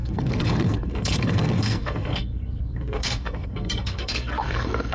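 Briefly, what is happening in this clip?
Irregular clicks and scrapes from a miniature plastic wheelbarrow and toy cement mixer being handled by hand as wet cement is tipped and poured, over a low steady hum.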